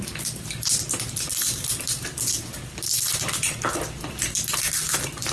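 Wrappers crinkling as individually wrapped Now and Later taffy squares are picked open by hand, in irregular crackles with a louder patch about three seconds in.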